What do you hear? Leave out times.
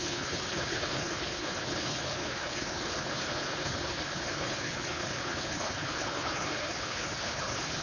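A steady, loud mechanical drone with a hiss over it, unchanging throughout.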